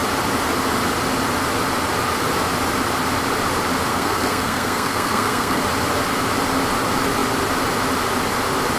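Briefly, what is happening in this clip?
Steady rush of air with a low mechanical hum in a chassis-dyno cell, the noise of its cooling fans; no engine revving.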